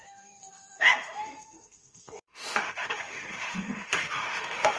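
Two short, loud calls about a second apart. Then a long metal ladle scrapes and swishes steadily through sugar and water in a large metal cooking pot, stirring the sugar in to dissolve it for syrup.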